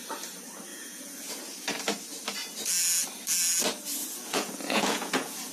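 Plastic pulsator of a top-loading washing machine being handled and lifted out of the tub: a few light knocks and clicks, and two short scraping rasps of plastic on plastic about three seconds in.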